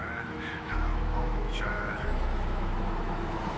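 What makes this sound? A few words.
traffic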